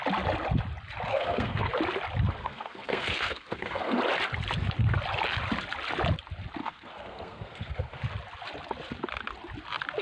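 Shallow seawater sloshing and splashing around legs wading among rocks, in an irregular run of swishes with low thumps, busier in the first half and quieter later.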